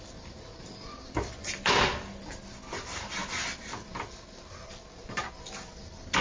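Knife chopping and cutting raw chicken on a wooden cutting board: one loud knock about one and a half seconds in, then lighter knocks and handling sounds.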